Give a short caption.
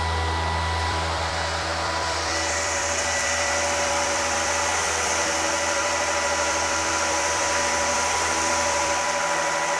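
A 5-axis CNC stone-milling machine running, its spindle whining on a few steady tones over a deep machine hum, with water coolant jets hissing on the tool as it mills marble.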